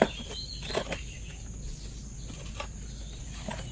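Knocks of a wooden concrete-block mould being handled and set down on dirt: one sharp knock about a quarter second in, a softer one about a second in, and a few faint ticks later. Faint bird chirps and a steady high insect drone run underneath.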